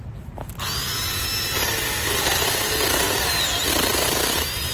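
JPOWTECH 21-volt cordless mini chainsaw starting up about a second in and running with a high whine, its pitch dipping as the chain cuts into a branch. It is released near the end and winds down with a falling whine.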